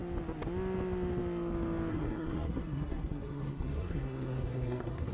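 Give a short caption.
2012 Triumph Street Triple's three-cylinder engine on track, heard onboard over steady wind rush.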